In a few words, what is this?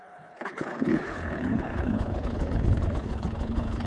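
motorcycle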